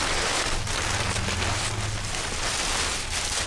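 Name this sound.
plastic bag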